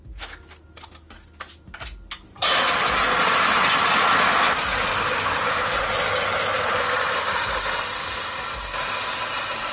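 Niche coffee grinder's motor and burrs grinding coffee beans, the grounds falling into a portafilter. The steady grinding starts suddenly about two and a half seconds in and fades over the last few seconds. Before it come a few light handling clicks and rustles.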